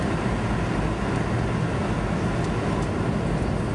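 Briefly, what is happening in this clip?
Steady roar of a commercial jet's cabin on approach, the engine and airflow noise heard from inside the passenger cabin.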